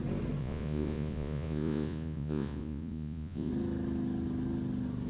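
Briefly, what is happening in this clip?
ATV and side-by-side UTV engines revving as they churn through deep mud and flooded trail water. The engine pitch rises and falls with the throttle.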